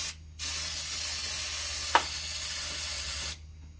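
Aerosol can spraying into a car engine's air intake in hissing bursts: one that cuts off just after the start, a long spray of about three seconds, and a short puff near the end.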